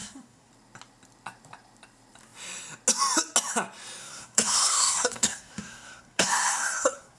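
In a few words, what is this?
cough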